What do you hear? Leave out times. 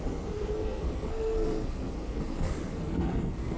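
Train running on the track: a steady rumble with the wheels clattering over rail joints in irregular clicks.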